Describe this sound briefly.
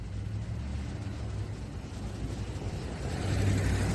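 A car passing by on the street.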